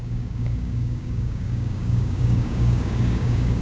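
A low, steady rumble, with no distinct sound of its own on top of it.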